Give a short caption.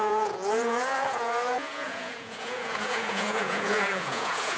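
Rally cars passing at speed one after another, their engines revving hard, the pitch climbing and dropping with each gear change and lift, over tyre and gravel noise.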